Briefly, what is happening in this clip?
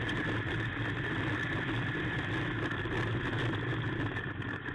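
Rally car engine running hard, heard very loud from inside the stripped cabin, with road noise from the dirt track; it stays steady with no clear revving up or down.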